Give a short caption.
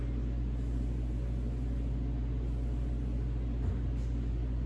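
Steady low hum of a running machine.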